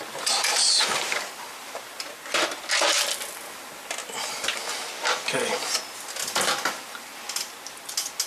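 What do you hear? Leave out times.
Plastic case of an Atari 1050 floppy disk drive being handled and opened, its top cover lifted off: irregular clicks and knocks of plastic parts, scattered through the whole time.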